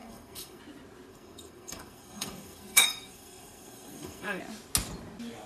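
Kitchen handling sounds around an oven and stovetop: a few light knocks, then a sharp metal clink that rings briefly about halfway through, and a hard knock near the end, with low voices in between.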